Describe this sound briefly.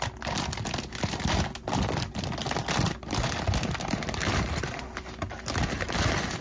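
Crinkly clear plastic Lego parts bags being handled and torn open, with hard plastic bricks clicking and clattering together as they are emptied out onto a wooden desk.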